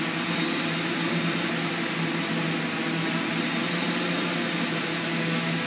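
Blue Bear RISER inspection drone hovering: a steady whir of its rotors with a constant hum.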